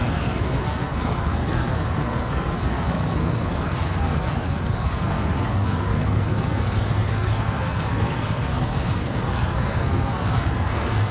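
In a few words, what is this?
cricket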